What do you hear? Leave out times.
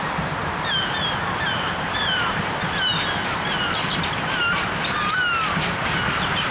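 Birds calling.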